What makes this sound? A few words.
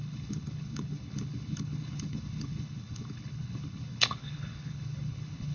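calculator keys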